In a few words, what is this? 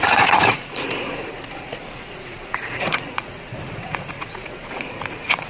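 rustling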